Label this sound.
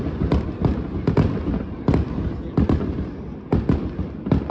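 fireworks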